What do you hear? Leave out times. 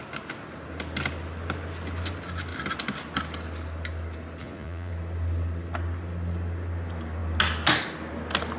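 Scattered clicks, taps and light rattles of an Asus PN61 mini PC's motherboard and metal case being worked loose by hand, with a few sharper clicks.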